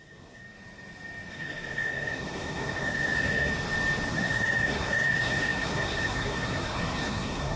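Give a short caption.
Jet airliner engine and airflow noise heard from on board during the approach.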